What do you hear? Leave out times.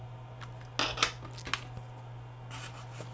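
Scattered small clicks and taps of hard plastic and metal as a small Phillips screwdriver and fingers work at the battery compartment of a Dish Network remote.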